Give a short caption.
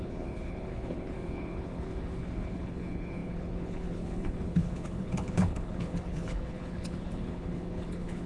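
Small boat's outboard motor idling steadily, with a few sharp knocks and clicks from the boat and tackle.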